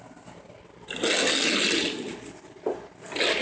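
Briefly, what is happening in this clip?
Soft, intermittent scraping and rustling of small die-cast toy cars being set down and slid into a row on a wooden floor, in several short bursts with brief quiet gaps.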